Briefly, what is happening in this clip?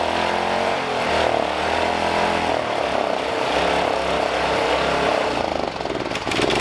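Liquid alcohol poured from a glass bottle into a funnel on a small engine.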